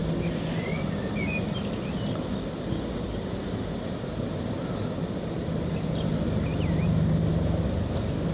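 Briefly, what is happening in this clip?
Outdoor park ambience: a steady background hiss with birds chirping now and then, in short, quick notes.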